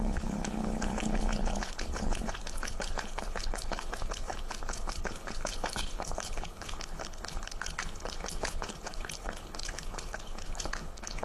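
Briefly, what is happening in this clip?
A cat lapping water from a drinking glass into a close microphone.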